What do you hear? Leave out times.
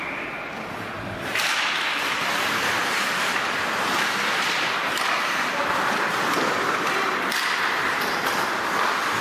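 Ice hockey rink sound.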